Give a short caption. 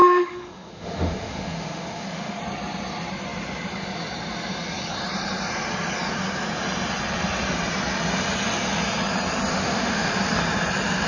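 LMS Black Five 4-6-0 steam locomotive 45305 gives one short whistle blast.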